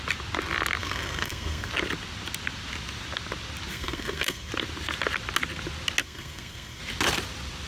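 A plastic small hive beetle trap being handled: irregular sharp plastic clicks and crackles, the loudest about four and a half seconds in and again near the end.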